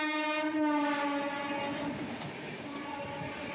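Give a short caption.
Rajdhani Express locomotive horn.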